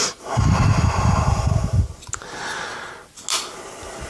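A long breath out close to a worn microphone, then two sharp clicks, the second and louder one about three and a half seconds in, from a folding knife being worked while its blade is checked for play.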